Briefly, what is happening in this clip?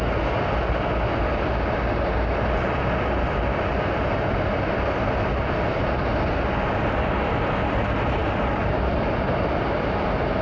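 Cabin noise of a Boeing 717 on its takeoff roll: the Rolls-Royce BR715 turbofans running at takeoff thrust over a heavy rumble from the wheels on the runway.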